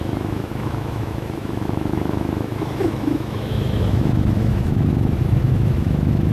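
A Siamese-type cat purring faintly and steadily close to the microphone while having its cheek rubbed; the purr grows louder about two-thirds of the way through.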